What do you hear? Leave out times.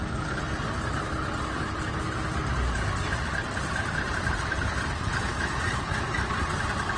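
Engine of a small tracked farm carrier running as the machine drives along.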